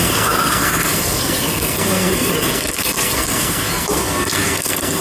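Tomato-and-water broth bubbling at a boil in an aluminium pressure cooker as chicken pieces are dropped into it, with a single sharp click about four seconds in.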